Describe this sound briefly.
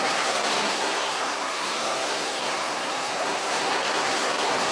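Ocean surf washing up on a sandy beach.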